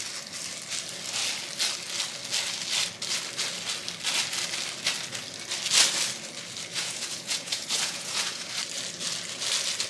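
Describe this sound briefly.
Disposable plastic gloves crinkling and rustling as hands press a meat filling onto shiitake mushroom caps.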